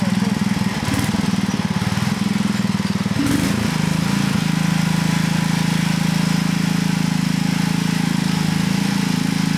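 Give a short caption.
Sears ST 16 garden tractor's engine running steadily while pulling a plow through garden soil.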